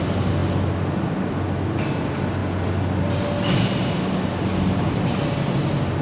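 Polystyrene foam plate forming machine line running: a steady mechanical hum with a cycle that repeats about every five seconds, each cycle bringing a brief rise in high-pitched hiss.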